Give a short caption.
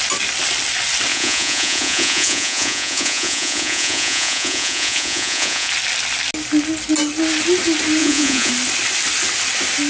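Sliced onions and tomatoes sizzling in hot oil in a metal wok.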